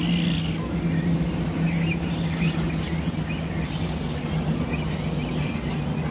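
Outdoor ambience of scattered short bird chirps over a steady low hum that sinks slightly in pitch.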